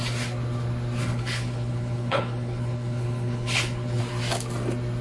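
Wooden spatula stirring miso broth in a nonstick wok: a few soft scrapes and swishes, and one sharp knock a little over two seconds in, over a steady low hum.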